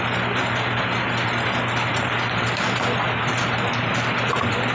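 A steady low hum with a few light clicks over it: a quick double click about two-thirds of the way through and a sharper single click near the end.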